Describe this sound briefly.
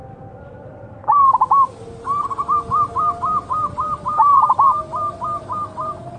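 Zebra dove (perkutut) cooing.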